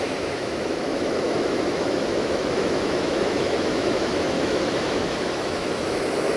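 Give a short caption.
Waterfall rushing steadily into a river. The sound swells and shifts in tone a few times but never stops.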